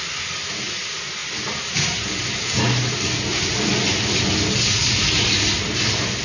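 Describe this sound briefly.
Masala frying in a steel pot on a gas stove.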